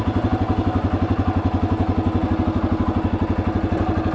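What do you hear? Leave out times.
Yamaha XT250's air-cooled single-cylinder four-stroke engine idling steadily.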